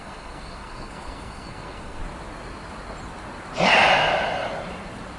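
A man sighs once about four seconds in, a breathy exhale that fades over about a second, over a faint low background hum.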